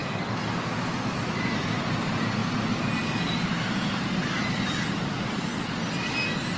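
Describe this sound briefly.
Outdoor park ambience: a steady low rumble like distant traffic, with faint scattered bird chirps throughout.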